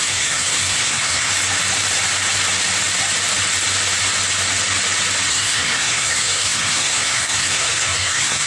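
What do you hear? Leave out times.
Beef short ribs and sliced onions sizzling in a stainless steel wok: a steady hiss with a few faint pops, over a low hum.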